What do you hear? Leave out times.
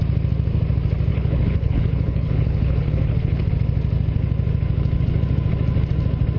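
Motorcycle engine running steadily while riding at road speed.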